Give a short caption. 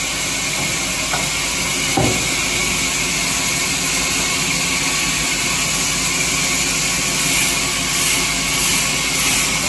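Sawmill band saw ripping a timber log: a steady hissing rasp of the blade through the wood over a low steady hum.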